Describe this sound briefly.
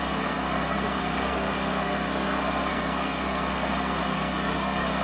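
Wood-Mizer portable sawmill with a Lathe Mizer attachment running steadily while a log turns and is cut down, a constant machine drone with a hiss over it.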